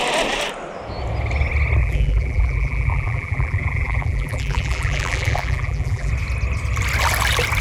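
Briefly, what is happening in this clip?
Frogs calling, several long high trills one after another.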